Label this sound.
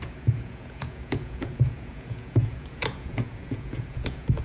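tapping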